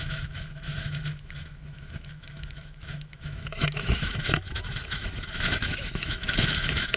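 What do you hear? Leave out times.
Strong, gusty wind buffeting the camera's microphone: an uneven rumbling rush that swells and falls, with scattered knocks and rustles.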